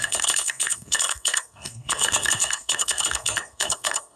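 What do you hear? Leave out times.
Rapid key-press clicks of a smartphone's on-screen keyboard as a message is typed, each press a short bright click.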